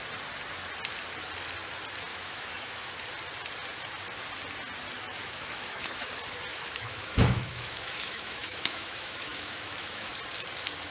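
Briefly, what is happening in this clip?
Onions and curry leaves sizzling as they sauté in oil in a pan: a steady crackling hiss with small pops.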